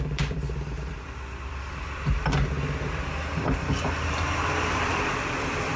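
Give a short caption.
Metal clicking and clanking as the NP241DHD transfer case's mainshaft, drive chain and sprocket assembly is wiggled and lifted out of the case half, with the chain rattling against the sprocket.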